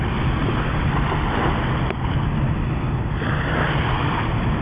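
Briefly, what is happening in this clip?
Wind rumbling on the microphone with surf washing on the beach.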